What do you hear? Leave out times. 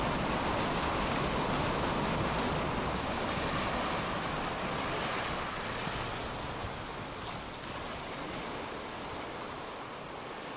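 Ocean surf with some wind.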